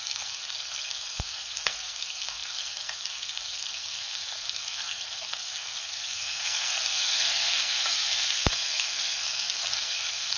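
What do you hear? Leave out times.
Diced onion and other aromatics sizzling in hot oil in a black pan while being stirred, with a few sharp knocks of the utensil against the pan.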